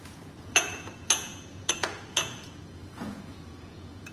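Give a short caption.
Steel spoon clinking against a glass mixing bowl and small ceramic spice bowls as spices are spooned onto flour.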